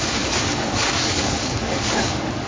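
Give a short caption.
Plastic shopping bag and packaging rustling and crinkling as groceries are handled and unpacked: several short rustles.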